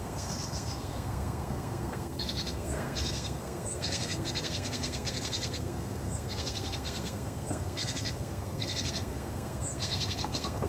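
A small songbird giving about ten short, rapid high-pitched trills, with gaps between them and a few brief sharp high notes, over a faint steady low hum.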